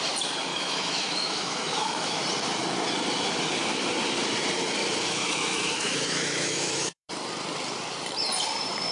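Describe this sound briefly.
Outdoor ambience.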